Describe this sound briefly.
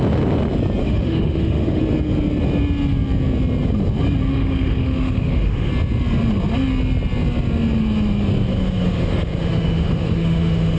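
Yamaha R6 inline-four sport bike engine revving hard, heard onboard.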